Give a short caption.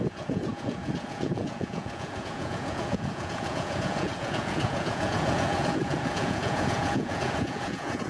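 Diesel locomotive running, a steady engine sound with a constant high whine held above it.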